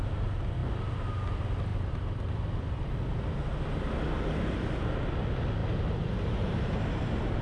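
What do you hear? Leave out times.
Motorbike engine running steadily while riding through town traffic, with wind rushing over the microphone.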